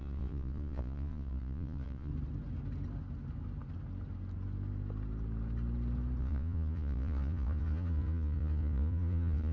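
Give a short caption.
A motor vehicle's engine running with a heavy low rumble.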